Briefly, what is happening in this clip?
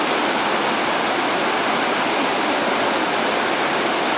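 Shallow, rocky river rushing over stones in rapids: a steady, even rush of water.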